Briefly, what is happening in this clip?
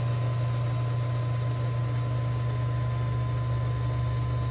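13x40 manual metal lathe turning a 304 stainless steel bar with an insert tool: steady motor and spindle hum with the hiss of the cut.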